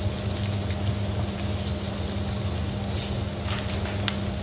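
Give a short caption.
Sliced red onions and olives sizzling in oil in a frying pan on a gas hob, over a steady low hum.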